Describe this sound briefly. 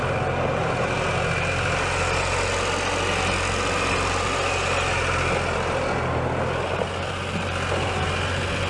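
A New Holland LX885 skid steer's 3.2-litre three-cylinder turbo diesel runs at a steady speed while the machine drives and turns on gravel. A few light knocks can be heard over the engine.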